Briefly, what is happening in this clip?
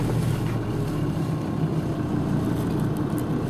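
A vehicle engine idling steadily, a continuous low hum.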